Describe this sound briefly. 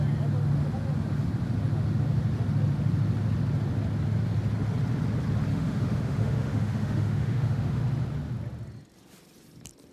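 A boat's motor runs steadily with a low drone as the boat cruises.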